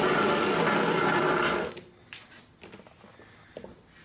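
Handling noise from the camera being picked up and turned, a dense rubbing on its microphone that stops about two seconds in, followed by a few faint clicks and taps.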